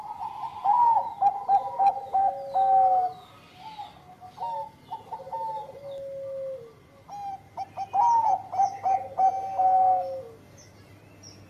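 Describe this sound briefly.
Caged Bangkok-line zebra dove (perkutut) singing in full voice: repeated phrases of quick staccato coos.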